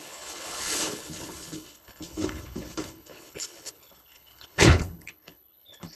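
Rustling and clicking of things being handled, then a door shutting with one loud bang about five seconds in.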